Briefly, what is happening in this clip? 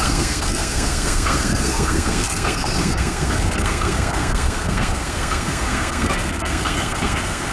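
Pannier tank steam locomotive L150 working a train past at close range.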